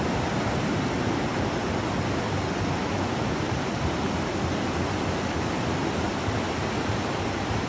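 Ocean surf breaking on a beach, a steady even rush of water noise.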